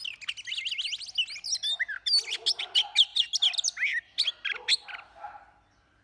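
Oriental magpie-robin singing a fast, varied run of whistled notes and sliding phrases, stopping about five seconds in.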